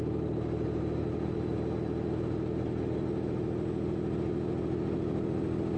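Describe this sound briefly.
Cab interior sound of a 1984 Peterbilt cabover's Caterpillar 3406B diesel pulling steadily at highway speed.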